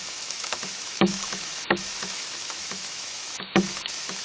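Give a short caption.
Steady hiss from a trail camera's microphone, with four sharp knocks and a scatter of softer ticks and thuds close to the camera.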